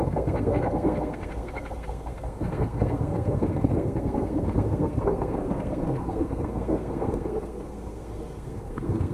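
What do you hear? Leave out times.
Underwater rushing and bubbling water noise as a diver descends trailing a stream of exhaled bubbles.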